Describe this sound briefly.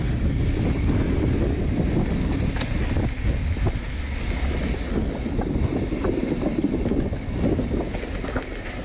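Mountain bike rolling down a rocky dirt trail: steady tyre and trail noise with scattered clicks and knocks, and wind rushing over the microphone.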